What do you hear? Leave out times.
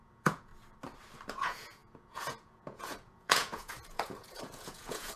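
A cardboard hobby box of trading cards being handled and opened on a tabletop.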